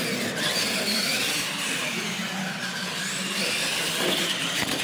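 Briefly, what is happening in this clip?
Radio-controlled monster trucks racing on a concrete floor: the whine of their electric motors and gears rises and falls as they accelerate and turn, over a hiss of tyre noise. It starts suddenly at the launch.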